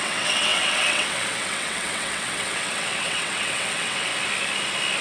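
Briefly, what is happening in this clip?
Steady mechanical running noise of track work on a steel rail: a spark-throwing tool in use on the rail, with a constant low hum underneath.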